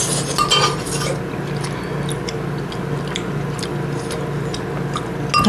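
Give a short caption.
A metal spoon scraping and clinking against an earthenware stew pot and a bowl while scooping kimchi stew and tofu, with soft chewing between the clinks.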